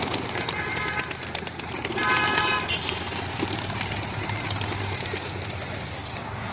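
A flock of racing pigeons bursting out of a crate and taking off, wings clattering loudest at the start and thinning as the birds climb. Two short horn toots sound about one second and two seconds in.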